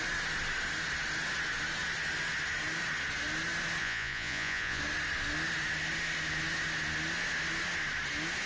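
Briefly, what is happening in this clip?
A snowmobile's two-stroke engine revving up and down over and over as it pulls away and rides along, heard over a steady high hiss.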